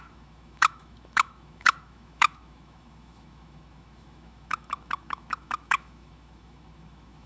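Indian ringneck parrot making short, sharp clicking sounds: five about half a second apart, then, after a pause, a faster run of seven.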